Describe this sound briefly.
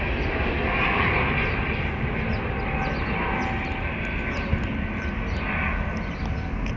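Airbus A320neo (A320-251N) jet engines at take-off power as the airliner lifts off and climbs away.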